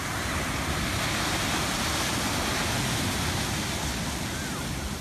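Steady wash of ocean surf breaking on a sandy beach, with wind buffeting the microphone in a low rumble.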